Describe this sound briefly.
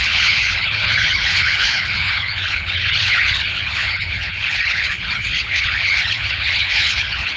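Flock of wild parrots calling together.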